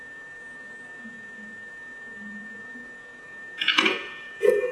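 A steady high pure tone with a faint low hum, then, near the end, a short clatter and a sharp click as the soldering iron and tweezers are lifted off the LED module.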